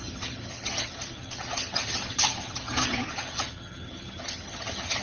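A sheet of newspaper being handled and folded by hand, with irregular crackles and rustles of the paper.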